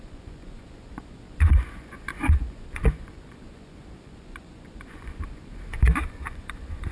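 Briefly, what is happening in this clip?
Mountain bike ridden over a dirt forest singletrack, heard from a helmet camera: a rumble of wind on the microphone with frequent knocks and rattles as the bike goes over bumps.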